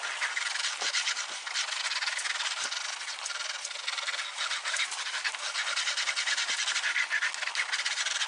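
Hand glue-roller applicator rolling wood glue back and forth across a rough OSB board: a faint, continuous sticky rubbing with fine crackling ticks.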